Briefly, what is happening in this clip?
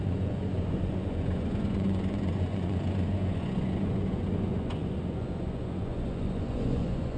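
Ready-mix concrete truck's diesel engine running steadily while it discharges concrete down its chute, a constant low hum.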